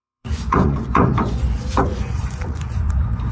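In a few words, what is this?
knocks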